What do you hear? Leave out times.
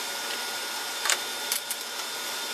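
Woodworking in a home shop: a steady faint hum with scattered clicks and knocks.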